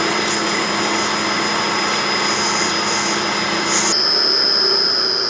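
Sandpaper held against a wooden handle spinning on a wood lathe: a steady hiss of sanding over the running lathe. About four seconds in, the sanding hiss stops and a steady high whine from the running lathe carries on.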